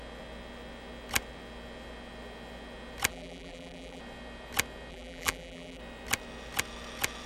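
Camera shutter clicks, one at a time, widely spaced at first and then coming faster and faster, over a steady hum.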